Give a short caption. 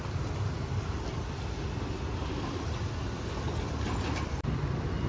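Road traffic.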